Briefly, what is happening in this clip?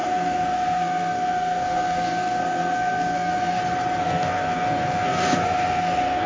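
Wood lathe running steadily at slow speed, a constant high whine, while a paper towel rubs abrasive paste off the spinning bowl.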